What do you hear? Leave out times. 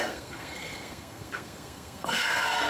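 A woman breathing hard while exercising.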